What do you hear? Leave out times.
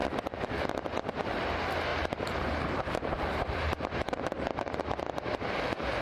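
Fireworks going off in quick succession.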